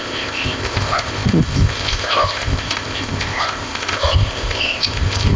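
Geese honking: short calls repeated several times. A low thump about one and a half seconds in is the loudest sound.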